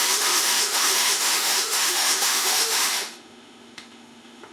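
Electric landing-gear retracts and flap servos of an RC model Boeing 737 running as the gear and flaps come up: a steady mechanical whirring that stops abruptly about three seconds in. A faint click follows about a second later.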